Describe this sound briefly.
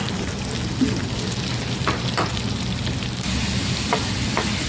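Pork belly sizzling on a barbecue grill.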